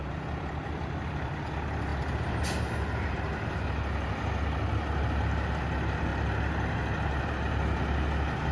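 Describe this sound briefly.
Semi truck's diesel engine running with a low rumble that grows louder as the truck pulls up close.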